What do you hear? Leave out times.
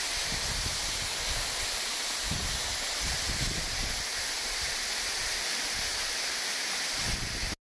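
Waterfall: a steady rushing hiss of falling water with uneven low rumbling underneath.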